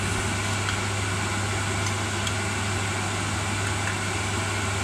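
A steady low mechanical hum under an even hiss, with a few faint light ticks.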